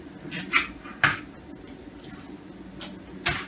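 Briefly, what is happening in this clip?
Kitchen handling sounds: a few sharp clicks and knocks of a knife and a foil-wrapped cream cheese block on a plastic cutting board.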